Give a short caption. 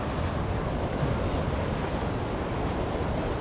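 Ocean surf washing steadily on a sandy beach, with wind rumbling on the microphone.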